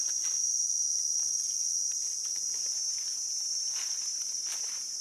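Steady, high-pitched drone of insects, with a few faint rustles of dry leaf litter.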